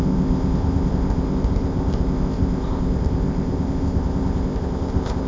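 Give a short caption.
Spray booth ventilation fans running steadily: a loud, even hum with a constant low tone.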